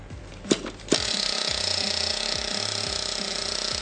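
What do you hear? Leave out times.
An SH .28 glow-fuel nitro engine in a 1/8-scale RC monster truck is pull-started. There are a couple of quick pulls on the starter.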